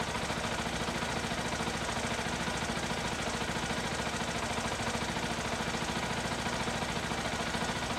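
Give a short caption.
Yamaha WR125X's single-cylinder four-stroke engine idling steadily, holding the same note throughout.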